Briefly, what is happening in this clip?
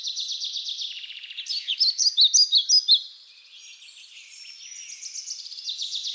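Countryside soundscape of small songbirds singing in quick high trills.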